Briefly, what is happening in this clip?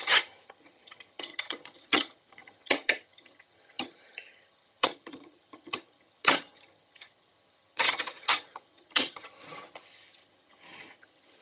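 Hard plastic parts of a DX Zyuoh Cube combining-robot toy clicking and clacking as they are pulled apart, snapped together and set down on a wooden table. The sharp clicks come irregularly.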